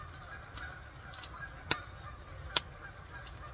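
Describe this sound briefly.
A flock of geese honking faintly, with scattered sharp ticks and pops over it.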